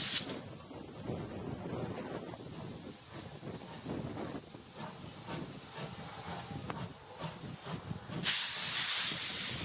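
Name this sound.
steam locomotive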